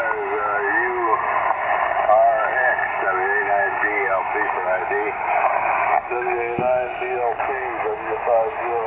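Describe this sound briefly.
An Elecraft KX2 transceiver's speaker playing voice signals received on the 20-metre amateur band, thin and narrow-sounding voices over steady hiss.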